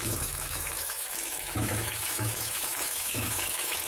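Capsicum pieces sizzling in hot oil in a nonstick kadai, with a spatula scraping and scooping through them a few times as they are lifted out half-cooked.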